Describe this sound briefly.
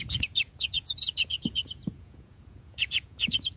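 Kingfisher nestlings in their burrow nest giving high chirping begging calls, fast-repeated and almost continuous.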